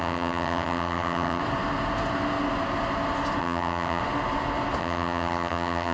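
Steady machinery hum in a printing pressroom, an even drone with a low and a mid pitched tone held throughout, with a few faint light clicks.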